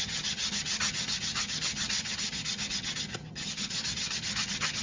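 Wooden shim being hand-sanded with a sanding block in quick, even back-and-forth strokes, with a short break about three and a half seconds in. The wood surface is being prepared so the epoxy will bond.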